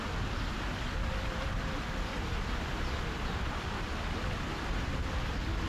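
Park ambience by a pond: a steady wash of wind and fountain jets splashing into the water, with faint distant voices.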